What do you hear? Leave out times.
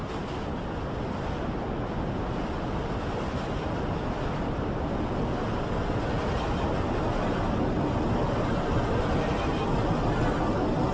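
A dense, roaring wash of noise from many copies of a video's soundtrack layered on top of one another, so that no single voice, tune or sound stands out; it grows slowly louder.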